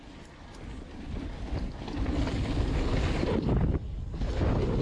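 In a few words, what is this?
wind noise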